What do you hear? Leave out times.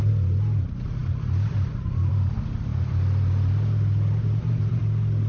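Side-by-side UTV engine running under way, its pitch rising and falling as the throttle changes.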